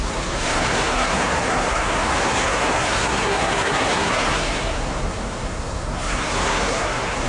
Sanzhi, New Taipei City - The sound of the waves